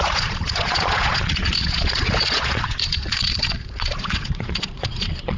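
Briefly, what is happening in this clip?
Hooked redfish (red drum) thrashing and splashing at the water's surface beside a kayak, in irregular sharp splashes.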